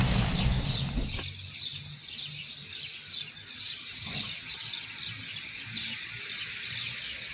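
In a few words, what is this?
pan, birds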